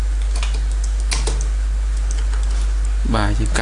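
Scattered clicks of a computer keyboard and mouse over a steady low hum, with a man's voice starting near the end.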